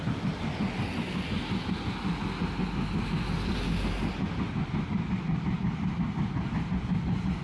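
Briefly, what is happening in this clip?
Bavarian S 3/6 four-cylinder compound steam locomotive working a train, its exhaust beats coming in a steady rhythm that grows louder and quicker.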